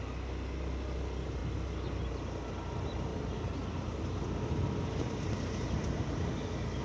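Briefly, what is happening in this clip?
Steady engine and road noise of a moving vehicle, heard from on board as it travels along rural roads and lanes.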